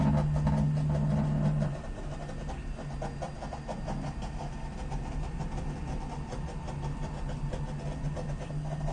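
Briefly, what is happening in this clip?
Stepper motors of an MPCNC-driven sand table humming steadily as a magnet under the sand drags a steel ball along its path at about 24 mm/s.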